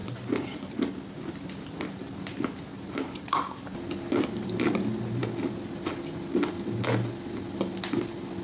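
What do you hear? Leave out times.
Close-up biting and chewing of dry Ural black edible clay.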